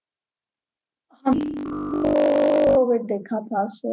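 Video-call audio: over a second of dead silence, then a harsh, steady buzzing tone for about a second and a half, the loudest sound here, cut off as a person starts talking.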